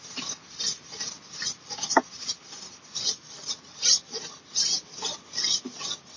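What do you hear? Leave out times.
Steel golok (machete) blade being sharpened on a whetstone.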